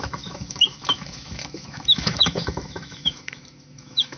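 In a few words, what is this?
chicks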